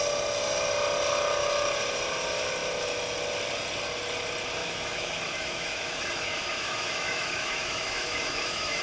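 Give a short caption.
Wood lathe running while a hand-held turning tool cuts a small wooden spindle, a steady scraping cut over the hum of the lathe.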